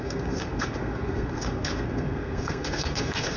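Deck of oracle cards being shuffled by hand: scattered light clicks and slaps of cards, sparse at first and coming faster near the end.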